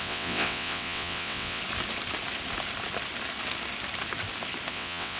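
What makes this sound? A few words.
sheep flock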